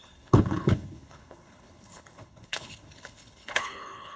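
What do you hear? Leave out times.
Wooden boards being handled and set down: a few knocks and thuds.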